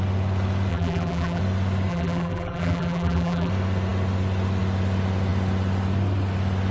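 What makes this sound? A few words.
diesel engine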